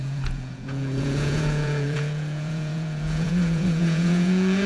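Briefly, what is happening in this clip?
A highly tuned Alfa Romeo twin-cam four-cylinder engine in a GT Junior is run hard at high revs, heard from inside the cabin. Its note is mostly held high, and it drops and climbs again several times as the revs change through the lap.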